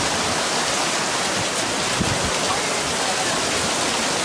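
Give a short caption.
Heavy rain pouring down in a dense, steady hiss.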